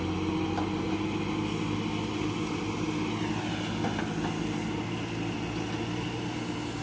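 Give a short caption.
Diesel engine of a JCB 3DX backhoe loader running steadily while it works, with the engine of a loaded dump truck nearby.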